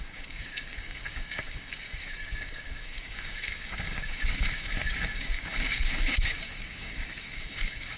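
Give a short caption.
Mountain bike ridden over a dirt singletrack: tyres on the trail and the bike rattling over bumps.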